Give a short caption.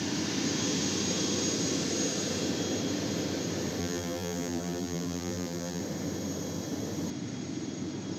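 ATR 72-600 turboprop engine and propeller heard from inside the cabin during taxi: a steady drone with a few fixed whining tones.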